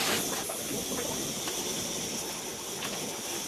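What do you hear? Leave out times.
Gas welding torch flame hissing steadily while heating a steel rod.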